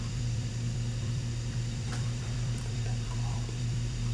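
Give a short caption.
Steady low hum with a faint hiss, unchanging throughout: room tone.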